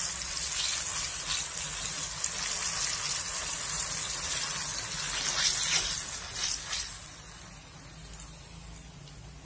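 Batter-coated jackfruit fritters sizzling in hot oil in a deep frying pan, with scattered pops. About seven seconds in the sizzle falls away sharply as the fritters are lifted out of the oil in a wire strainer.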